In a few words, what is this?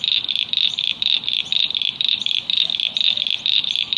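frog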